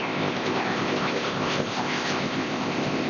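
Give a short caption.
Tornado wind: a loud, continuous rush buffeting the microphone, with scattered sharp knocks.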